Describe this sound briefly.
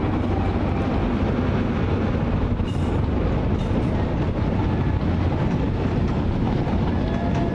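A Grand Central diesel passenger train moving along the tracks, a steady rumble of engines and wheels on rail.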